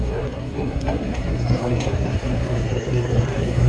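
A steady low engine hum from passing motor traffic, with crowd voices in the background.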